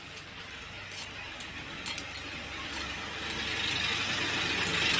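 A few light metallic clicks as the cam sprocket and timing chain of a Hero Honda 100 cc engine are handled while setting the valve timing. Underneath is a rushing noise that grows louder through the second half.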